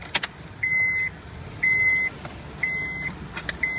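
Smart Start ignition interlock breathalyzer beeping as it initializes, before it will accept a breath sample. It gives one short, high, steady beep about once a second, each about half a second long, with a light click of the handset being handled.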